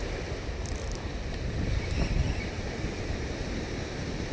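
Wind rumbling on the microphone over small waves washing onto the beach.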